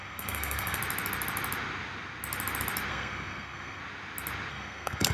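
Computer mouse and keyboard being worked: two short runs of rapid, evenly spaced ticks in the first half, then a cluster of louder, sharper clicks near the end.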